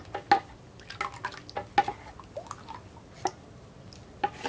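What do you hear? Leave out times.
Metal ladle stirring thin batter in a stainless steel bowl: faint, irregular clinks of ladle on bowl, some with a short metallic ring, with soft wet sounds of the batter.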